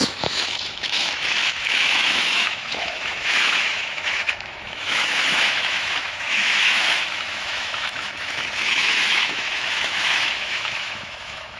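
Dry, rotting pea stalks rustling and swishing as they are brushed through, in repeated swells about every second and a half, dying away near the end into a few light crackles.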